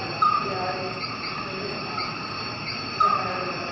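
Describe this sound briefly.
A steady high-pitched whine.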